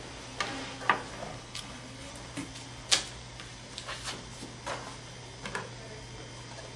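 Paper cards handled on a cardboard mock-up: scattered light taps, slides and rustles, the sharpest about half a second in and around two and a half seconds in, over a steady low hum.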